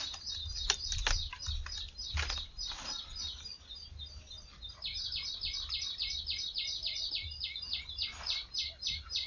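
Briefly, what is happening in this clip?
Birds chirping in long, fast, evenly repeated high trills, with scattered short rustling noises and a low rumble underneath.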